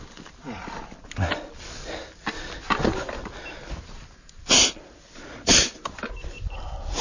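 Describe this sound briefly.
A mountain biker breathing hard while stopped after riding, with breath-like strokes that fall in pitch.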